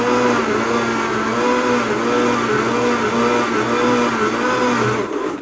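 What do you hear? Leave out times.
Countertop blender running, blending a thick milkshake mix of berries, milk, ice cream and cookies until smooth.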